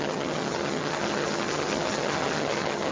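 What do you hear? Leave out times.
Freight cars (boxcars, covered hoppers and tank cars) rolling past on steel rails, wheels clattering over the rail joints in a steady loud rumble.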